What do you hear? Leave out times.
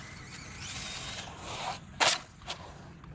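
Traxxas Rustler VXL stadium truck's electric motor whining, rising and falling in pitch as the truck speeds up and slows down. Several short loud bursts break in.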